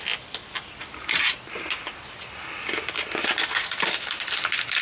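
Contact paper being peeled off Yupo paper and handled, crinkling and crackling. Scattered crackles come first, with a louder one about a second in, then a quicker run of crackles over the last two seconds.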